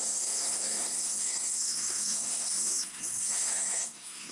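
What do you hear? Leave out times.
Angle grinder cutting leaf spring steel with an abrasive disc: a loud, high screech whose motor pitch sags and recovers as the disc bites. It stops briefly several times and starts again.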